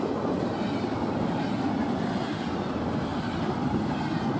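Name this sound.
freight train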